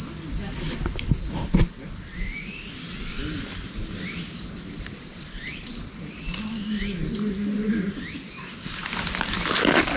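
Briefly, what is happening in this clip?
Steady high-pitched drone of insects, with a few sharp crunches of loose gravel.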